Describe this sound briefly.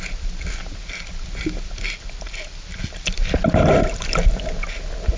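Underwater sound picked up by a camera beside a manatee.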